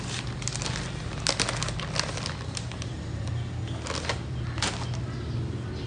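A thin plastic bag crinkling in short, irregular bursts as a hand rummages in it for cotton swabs.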